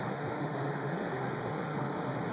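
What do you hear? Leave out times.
Automatic car wash running, a steady rushing noise without breaks.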